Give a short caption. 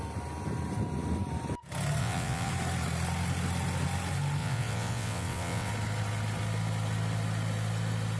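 Farm tractor's diesel engine running steadily as it drives through a flooded rice paddy.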